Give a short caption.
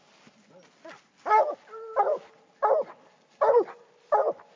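Bluetick coonhound giving its treeing bark.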